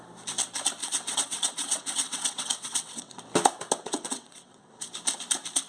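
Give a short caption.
Plastic lid being pressed onto and worked around the rim of a plastic food container, giving several spells of rapid crackly clicking with short pauses between.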